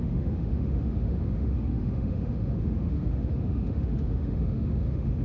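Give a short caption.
Steady cabin noise inside an Airbus A321neo on final approach: a low rumble of airflow and engines with a faint steady hum.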